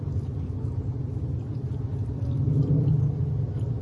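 A low steady rumble, growing louder about two and a half seconds in.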